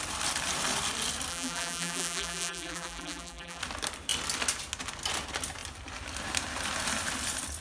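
Plastic bag of dry fusilli pasta crinkling as it is shaken out into a pot of boiling water, with many small crackles over a steady hiss.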